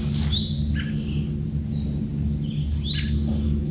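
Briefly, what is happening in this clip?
Small birds chirping in short, scattered calls, some with quick pitch sweeps, over a low steady hum.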